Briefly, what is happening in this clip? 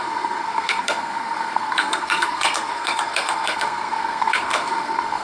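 Plastic keys on a 970 printer keypad clicking as a string of numbers is typed, in irregular presses.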